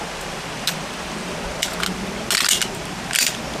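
A handgun being handled: a few sharp clicks spaced out early on, then short clusters of clicks and rattles in the second half.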